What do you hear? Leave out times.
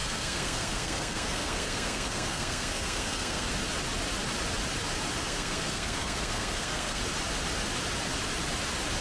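Waterfall rushing in a steady, unbroken roar of falling water.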